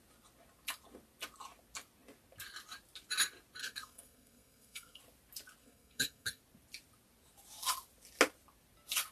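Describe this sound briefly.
Chewing cut persimmon chunks, with irregular short crunches and mouth clicks scattered through.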